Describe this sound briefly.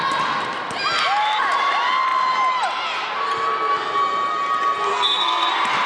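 Indoor volleyball rally in a large echoing hall: the ball is struck with sharp smacks, players' shoes squeak on the court, and players and spectators call out.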